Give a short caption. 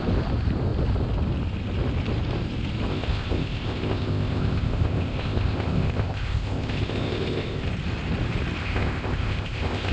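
Heavy wind rushing over the microphone during a fast downhill run on wooden forest skis, with the skis and a towed pulk scraping over a frozen, rutted snowmobile track.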